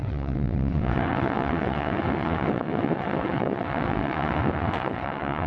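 Steady outdoor background noise, an even hiss without tones, taking over from a low rumble about half a second in.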